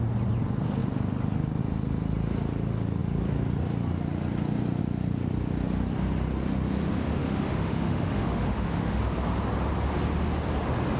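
Street traffic: motor vehicle engines running with a steady low rumble, and a rushing noise of passing traffic that builds in the second half.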